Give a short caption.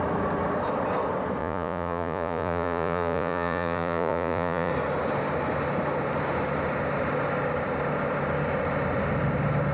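Pickup truck running and rolling slowly over rough yard ground, heard from inside the cab as a loud, steady mix of engine and driving noise.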